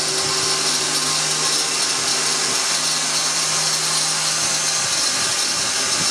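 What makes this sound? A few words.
angle grinder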